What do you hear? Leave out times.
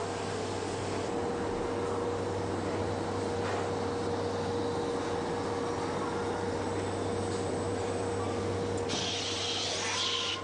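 KUKA KR 180 PA palletizing robot and its cell running, a steady machine hum and noise with faint rising-and-falling whines as the arm moves.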